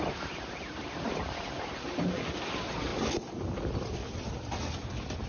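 Gusty storm wind buffeting a phone's microphone in a dust storm: a loud, uneven rushing noise that swells and drops with the gusts.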